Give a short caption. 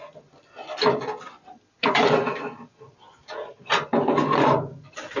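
An old fluorescent light fixture being worked loose from wooden ceiling joists: irregular scraping, rattling and knocking of its metal housing against the wood, with several sharp clicks.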